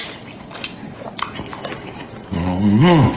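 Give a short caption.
Chewing and crunching of fried cabbage cooked to stay crisp, with light clicks of a metal fork on the plate.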